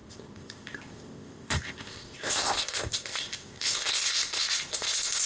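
Plastic packaging crinkling in bursts as it is handled, after a single light knock a little under one and a half seconds in.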